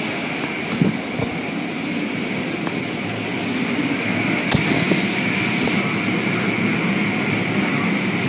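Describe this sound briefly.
Automatic tunnel car wash running: a steady mechanical whir of rotating cloth brushes and water spray.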